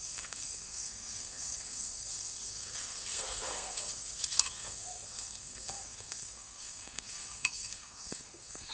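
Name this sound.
birds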